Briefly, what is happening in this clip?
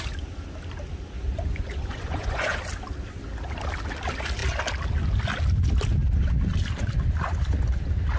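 A person wading through shin-deep water.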